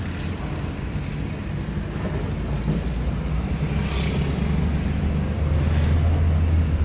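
Car engine and road noise heard inside the cabin while driving slowly: a steady low hum that swells through the middle and drops away shortly before the end. A brief hiss sounds about four seconds in.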